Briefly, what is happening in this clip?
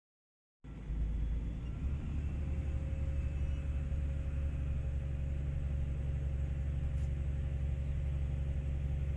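Steady loud low rumble of engine and road noise inside a moving city bus.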